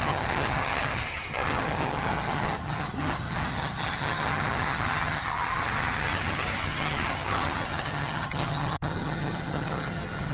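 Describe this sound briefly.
A motor vehicle's engine runs under a steady loud rush of noise.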